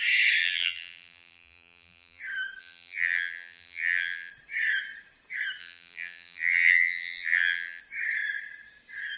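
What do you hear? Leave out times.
Sulawesi masked owl calling.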